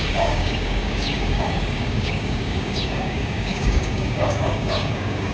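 A dog barking a few times over a steady outdoor rumble, with short high chirps in between.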